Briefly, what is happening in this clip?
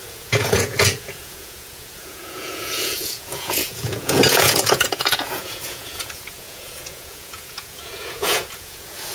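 Toy dump truck pushed by hand across a hard vinyl floor: its small wheels roll and rattle, with scattered light clicks of hard toy parts.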